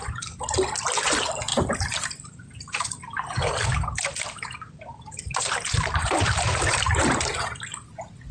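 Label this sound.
water lapping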